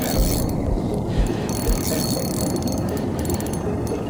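Fishing reel being cranked steadily, its gears whirring and clicking, as a hooked walleye is reeled in under load.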